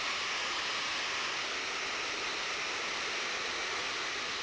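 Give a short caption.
Peppercorn A1 Pacific steam locomotive 60163 Tornado letting off steam: a loud, steady roar of escaping steam from a locomotive standing with a full head of steam.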